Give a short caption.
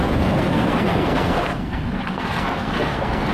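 Atlantic surf breaking on the shore and washing foaming water up over the sand, swelling and ebbing with each wave.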